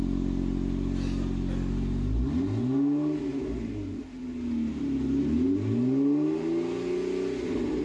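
Jeep Wrangler JK's V6 engine heard at the tailpipe through an aftermarket Gibson muffler. It idles steadily, then is revved twice, the pitch rising and falling each time.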